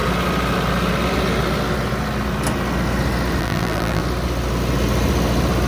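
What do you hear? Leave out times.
Atlas Copco QAS 90 trailer-mounted diesel generator running steadily with an even low hum.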